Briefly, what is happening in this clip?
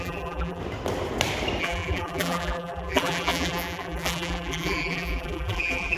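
Badminton doubles rally.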